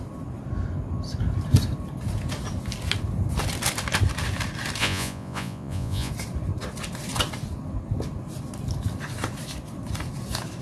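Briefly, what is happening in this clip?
Banknotes being counted and sorted by hand, rustling and crinkling with many short, sharp flicks and snaps of the notes.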